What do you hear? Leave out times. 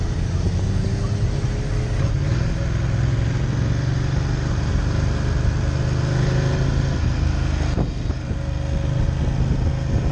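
A 1262 cc motorcycle engine running under way, its low hum rising in pitch several times as the bike accelerates, heard from the rider's seat with traffic around it.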